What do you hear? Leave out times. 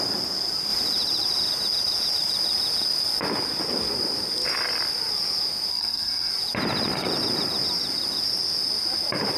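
Fireworks shells bursting one at a time.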